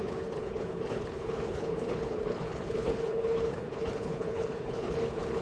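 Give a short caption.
Kiha 10 railbus running along the line at steady speed.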